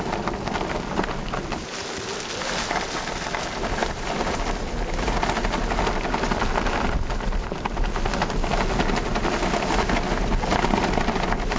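Hurricane-force wind and driving rain rushing over the microphone: a steady noise with a low rumble that swells in gusts.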